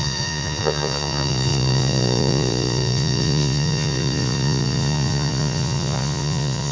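A steady low engine hum, with several steady high-pitched tones above it.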